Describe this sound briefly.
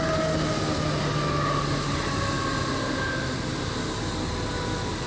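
DT3-E U-Bahn train running on the track, its electric drive whining in several tones that fall steadily in pitch as the train slows, over the rumble of wheels on rail.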